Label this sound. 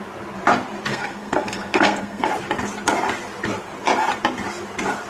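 spatula on pan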